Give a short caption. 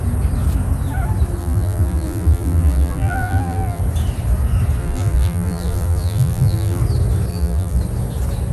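A young animal's drawn-out whimpering cries, each rising and falling in pitch.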